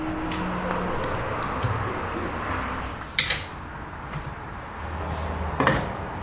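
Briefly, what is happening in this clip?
Small ratchet wrench clicking in short runs as bicycle pedal and saddle clamp bolts are tightened, with knocks from handling the parts.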